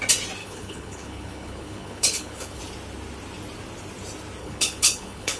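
Metal utensil clinking against steel cookware: about six short, sharp clinks at irregular moments, three of them close together near the end, over a steady low hum.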